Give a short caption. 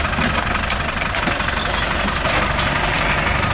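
Land Rover Discovery's 200Tdi four-cylinder turbodiesel engine running at low revs as the vehicle crawls through an overgrown lane, with scattered sharp clicks.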